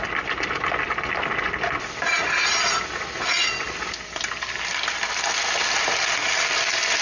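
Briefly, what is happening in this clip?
Tomato sauce with shrimp and pasta sizzling in a nonstick frying pan, stirred and scraped with wooden chopsticks, with occasional clicks of the chopsticks against the pan.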